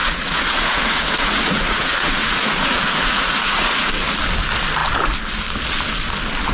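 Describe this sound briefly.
Bicycle tyres rolling over dry fallen leaves on a dirt trail.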